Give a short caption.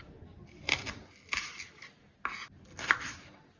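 Kitchen handling at a counter.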